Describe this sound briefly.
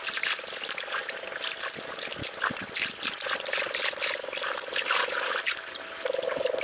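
Light clicks and taps of a knife scoring slits into a raw mackerel.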